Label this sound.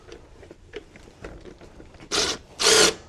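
ratchet wrench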